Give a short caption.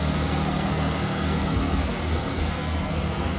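Class 158 diesel multiple unit pulling away under power, its diesel engines running and fading as the train draws off.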